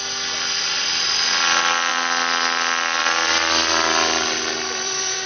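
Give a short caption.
Align T-Rex 500 ESP electric RC helicopter in flight: the high, steady whine of its motor and gears over the buzz of the spinning rotor blades.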